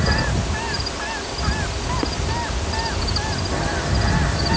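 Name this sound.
geese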